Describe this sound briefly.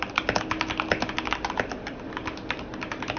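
Modded Royal Kludge RKG68 mechanical keyboard with stock red linear switches, typed on steadily in a continuous run of quick key strokes.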